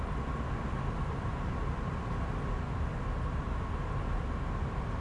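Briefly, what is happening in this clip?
Steady rushing noise inside an Airbus A320 cockpit, with a constant whine running through it and no change in level.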